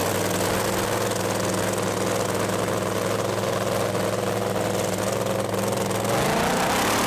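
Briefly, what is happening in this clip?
Ear-piercingly loud drag-racing funny car engine.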